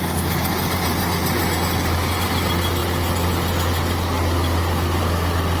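Kubota DC-105X rice combine harvester running hard while it cuts and threshes rice: a loud, steady diesel engine drone with a strong low hum under the machine's clatter.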